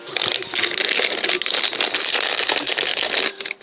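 Foil blind-bag packet crinkling, a dense irregular crackle, as it is handled and cut open with scissors.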